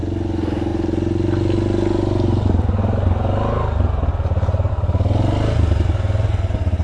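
Single-cylinder motorcycle engine running at low revs as the bike crawls over a rocky gravel trail, its pulsing note rising and easing slightly with the throttle.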